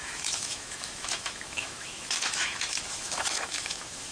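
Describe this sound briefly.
Glossy magazine paper cutouts handled and shuffled by hand: a series of short crinkles and snaps.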